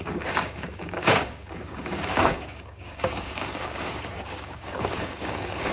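Padded mailer being torn open and handled, with a sharp rip about a second in and another around two and a half seconds, then rustling and crinkling of the envelope.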